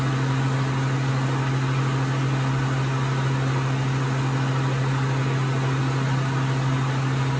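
A steady low hum with a fainter higher tone and an even hiss over it, unchanging throughout: background room noise.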